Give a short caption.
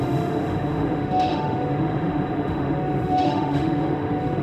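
Steady drone of a boat's engines heard from inside its wheelhouse, an even hum with a few constant tones, and a few faint clicks.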